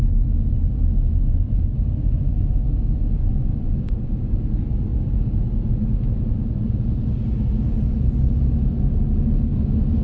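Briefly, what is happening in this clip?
Steady low road and engine rumble inside a moving car's cabin.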